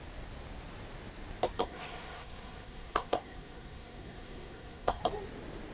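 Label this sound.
computer mouse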